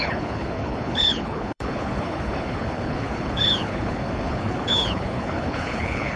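A first-winter black-headed gull calling: a few short calls, each dropping in pitch, about a second or two apart, with a fainter, longer call near the end. Steady background noise runs underneath, broken twice early on by a split-second dropout to silence.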